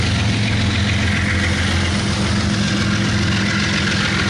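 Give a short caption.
BNSF diesel-electric freight locomotives passing close by, engines running with a deep steady drone and a thin high whine that drops in pitch as they go past.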